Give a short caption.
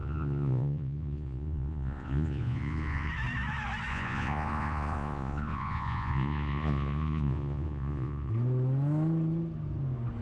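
Drift car engine revving up and down several times.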